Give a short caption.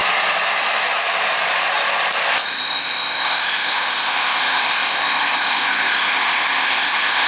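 Turbocharged diesel engine of an International Harvester pulling tractor running hard under load, heard as a harsh, distorted engine noise with a high turbo whistle.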